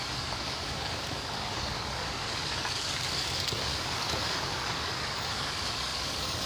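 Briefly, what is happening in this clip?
City traffic on a wet, slushy road.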